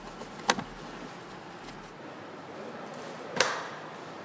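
Sharp clicks of hard plastic as equipment is fitted into a police motorcycle's side case: one at the start, a quick double click under a second in, and a louder knock with a short ring about three and a half seconds in. Steady factory hall noise runs underneath.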